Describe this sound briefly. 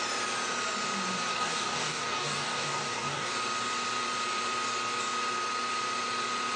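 Milling machine running a 1.5-inch face mill with aluminum inserts across an aluminum block, a steady machine whine with a strong high tone throughout as the table feeds the work past the cutter.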